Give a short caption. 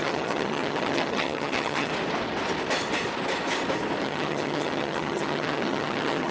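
An express train's passenger coach running at speed, heard from an open door: a steady rumble of wheels on rail with clickety-clack over the rail joints. A faint thin wheel squeal comes and goes as the train rounds the curve.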